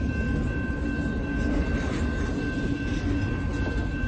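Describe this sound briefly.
Double-stack intermodal well cars rolling past on steel wheels: a steady, loud rumble of wheels on rail, with a thin steady high whine over it.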